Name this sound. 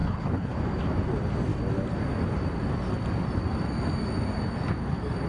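tram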